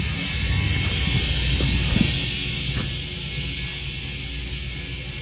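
Compressed air hissing steadily as it is blown into a heavy truck tire to seat the bead on the rim, with air likely escaping around the bead before it seals. A steady low rumble runs beneath, with a few faint knocks.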